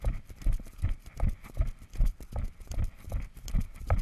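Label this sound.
footsteps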